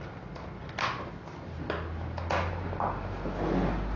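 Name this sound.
heater casing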